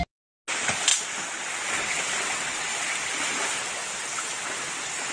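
Steady, even rush of river water washing at the sandy shore, with no tones in it.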